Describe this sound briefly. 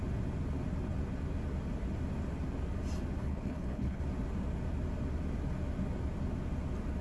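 Semi truck's diesel engine running steadily, a low rumble heard from inside the cab.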